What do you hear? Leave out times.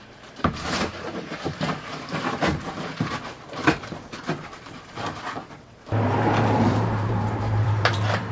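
Split bamboo strips clicking, snapping and rustling as they are trimmed with scissors and woven by hand into a twill-plaited winnowing basket, in many irregular sharp ticks.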